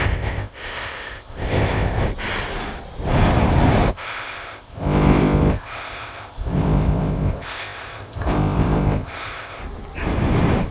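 A person breathing heavily close to the microphone, in regular noisy puffs every second or two.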